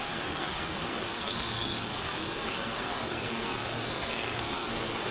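Insects chirping in a steady, even pulse of about two chirps a second, over a quiet outdoor background hiss.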